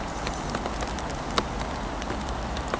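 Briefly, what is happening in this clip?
Rain on a wooden playground tunnel: scattered drops knock sharply and irregularly on the boards over a steady hiss of rain, with a low steady rumble underneath.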